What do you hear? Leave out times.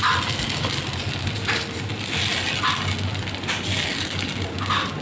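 Dosa batter sizzling on a hot greased tawa while the bottom of a steel bowl spreads it in circles.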